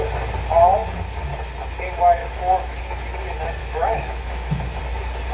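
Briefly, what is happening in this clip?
A voice received over an amateur radio transceiver's speaker, thin and narrow-band, in short phrases over a steady low hum: the station called on the simplex net coming back with an acknowledgement.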